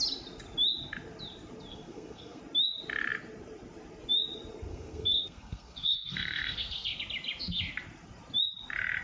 Dessau-Roßlau, Deutschland - Oberluch Roßlau, Natur, Vogelstimmen
temporäres Überflutungsgebiet der Elbaue bei Roßlau, ehemaliges militärisches Versuchsgelände, weite Wiesenflächen mit Gehölzbestand und Hecken, Vogelstimmen u.a. mit Kohlmeise